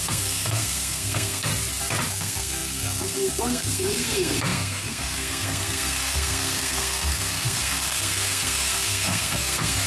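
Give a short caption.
Garlic, onions and tomatoes sautéing in hot oil in a frying pan: a steady sizzle, with a wooden spatula stirring and scraping through it and knocking against the pan now and then.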